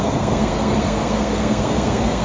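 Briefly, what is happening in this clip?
CAF Urbos 3 low-floor electric tram running along its rails, passing close by.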